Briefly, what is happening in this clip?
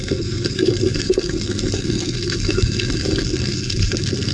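Underwater audio of a camera moving over a coral reef: a steady muffled low rumble of water with many small crackling clicks.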